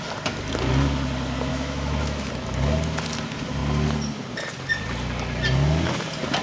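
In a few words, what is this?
car engine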